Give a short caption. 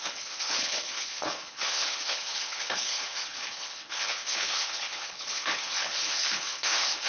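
Beef, garlic and mushrooms sizzling in a hot frying pan as they brown, stirred with a spatula, with a steady hiss.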